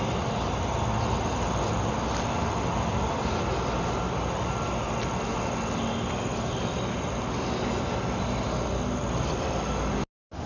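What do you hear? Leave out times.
Steady road traffic noise.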